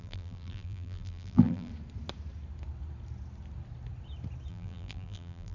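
Wood campfire crackling with scattered sharp pops over a steady low rumble, and one loud knock about one and a half seconds in as a wooden fish skewer is handled at the fire.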